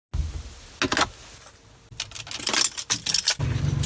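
Car keys jangling and clicking as the key fob is handled at the dash's key slot: a few sharp clicks and rattles, the loudest about a second in, then more jangling further on.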